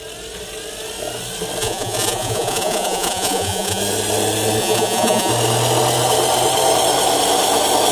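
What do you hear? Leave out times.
Toy-car gear train and flywheel spinning a pair of magnets, a whirring whine that rises steadily in pitch and grows louder as it speeds up.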